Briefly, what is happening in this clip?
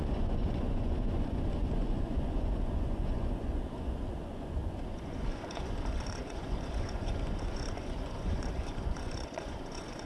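Wind buffeting a bicycle-mounted camera's microphone, with road noise while riding.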